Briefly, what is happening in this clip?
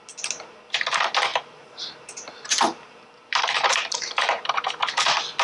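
Typing on a computer keyboard.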